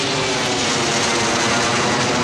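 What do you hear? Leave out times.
A jet airplane flying low overhead.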